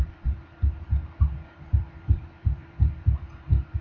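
Dry-erase marker writing on a whiteboard: dull, low knocks about three a second as the pen strokes hit the board, over a faint steady hum.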